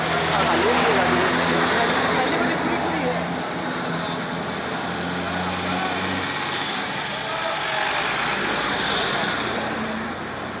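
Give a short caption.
Buses driving slowly past one after another, engines running, with horns tooting now and then over a crowd's voices.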